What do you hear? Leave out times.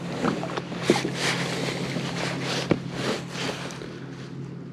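Wind buffeting the microphone, with light knocks and rustles from handling gear in a kayak over a steady low hum.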